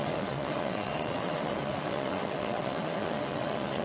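Steady running noise of a Metra Electric commuter train heard from inside the car as it travels along the track. A faint high-pitched tone with a few pitches rings for a second or so starting about half a second in.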